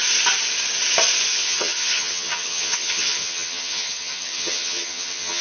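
Sliced onions and garlic sizzling in hot oil in a pressure cooker pot, stirred with a wooden spoon that scrapes and knocks lightly against the metal base every second or so. They are being sautéed lightly, not browned.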